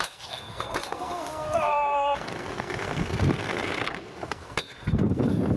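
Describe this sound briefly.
Inline skate wheels rolling over brick paving, with sharp clacks of skates striking a metal handrail.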